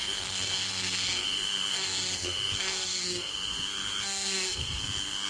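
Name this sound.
rotary tool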